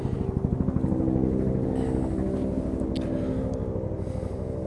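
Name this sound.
engine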